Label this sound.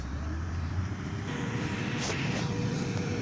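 construction machinery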